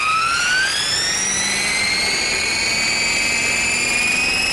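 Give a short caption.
Thunder Tiger Raptor E550 electric RC helicopter spooling up.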